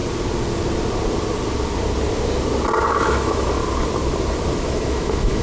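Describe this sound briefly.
Onboard audio of a RiteWing Zephyr ZII FPV flying wing gliding in low over ice: a steady rush of wind noise.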